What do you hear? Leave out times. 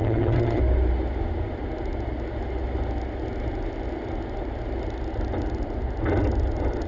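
Car driving through city streets, heard from a microphone mounted outside on the front of the car.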